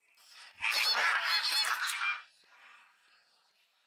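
Seagulls calling: a burst of several cries starting about a second in and lasting about a second and a half.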